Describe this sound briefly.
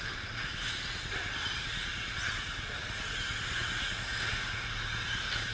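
Several 2WD radio-controlled short course trucks racing on an indoor dirt track: a steady hiss and whine of their electric motors and tyres.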